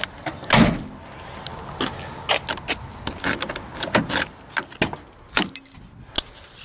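Clicks, knocks and clunks from a vehicle's doors and interior being handled, with one heavy thump about half a second in and a sharp knock near the end.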